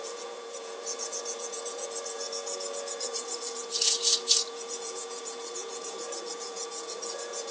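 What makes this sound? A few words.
aerosol spray can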